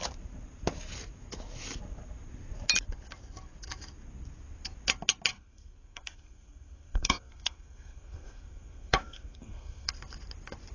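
Scattered sharp metal clicks and clinks of hand tools: a screwdriver picked up from a tool tray, then used to work a steel cotter pin into a castle nut on a truck's front steering joint.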